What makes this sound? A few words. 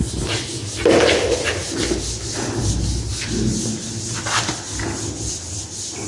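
whiteboard eraser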